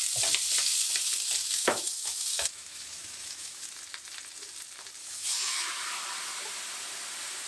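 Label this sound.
frying pan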